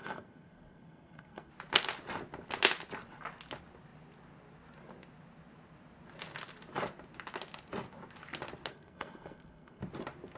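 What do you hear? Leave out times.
Thick icee slime being squeezed, pressed and stretched by hand, giving off crisp crackling pops in irregular clusters.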